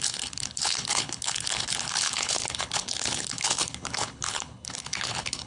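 Clear plastic wrapper crinkling and tearing as it is pulled off a stack of trading cards, in quick irregular crackles that stop about five seconds in.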